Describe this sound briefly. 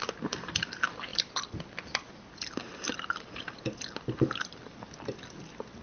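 Close-miked biting and chewing of rotisserie chicken.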